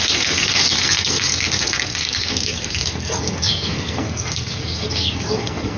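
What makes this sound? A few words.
birds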